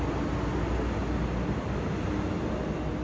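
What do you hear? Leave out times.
Steady low rumble and hum of a CTA 5000-series 'L' rapid-transit train standing at the platform.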